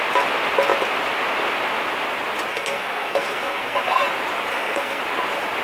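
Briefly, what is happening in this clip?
Steady hiss of rain on a van's metal roof, with a dozen or so scattered light taps and clicks.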